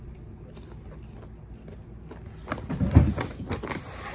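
Plastic snack bag crinkling and rustling as it is handled close to the microphone. There is a burst of crackles and a low thump a bit past halfway, and only faint clicks before that.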